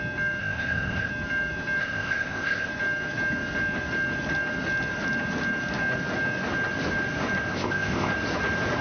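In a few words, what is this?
steam train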